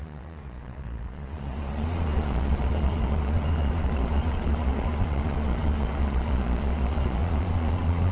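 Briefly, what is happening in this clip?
Metrolink diesel locomotive approaching with its train. After a quieter train rumble.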